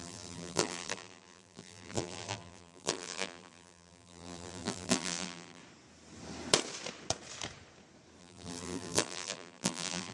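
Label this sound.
fireworks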